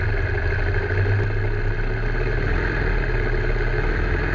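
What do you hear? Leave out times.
Evolution 7-77 radial engine of a model Ag-Cat, heard from a camera mounted on the plane. It runs low and uneven with small throttle changes.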